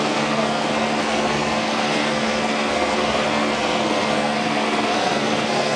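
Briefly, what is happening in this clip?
Piper Cherokee Warrior II's four-cylinder Lycoming piston engine and propeller heard from inside the cabin, running at a steady, unchanging pitch in flight, with a constant rush of air noise.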